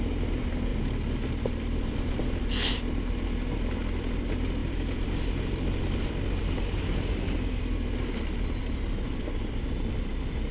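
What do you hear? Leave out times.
BMW R1250GS Adventure motorcycle riding along a gravel road: a steady engine and road rumble with tyre noise from the loose stones and wind on the microphone.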